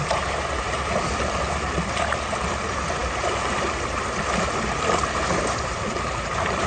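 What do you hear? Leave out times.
Creek water running steadily through a partly cleared beaver dam, with a few faint clicks.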